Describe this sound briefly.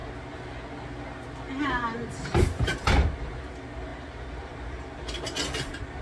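Scattered kitchen clunks and clicks from objects being handled and set down.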